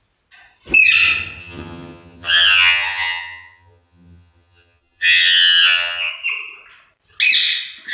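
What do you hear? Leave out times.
Lovebirds calling: about six loud bursts of squawking calls, with short pauses between them.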